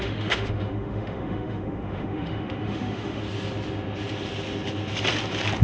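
Shop room tone: a steady electrical hum, with a single click about half a second in and a knock near the end.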